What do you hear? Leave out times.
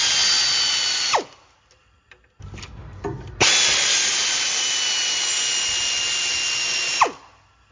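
Pneumatic air ratchet run in three bursts to undo bolts: a high whine over a hiss.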